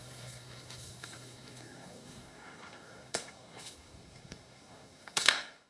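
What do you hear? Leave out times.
BB guns firing on a range.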